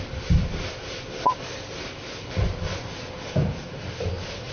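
Hand scrub brush scrubbing a rug in quick strokes, with dull thumps every second or so and one sharp click about one and a half seconds in.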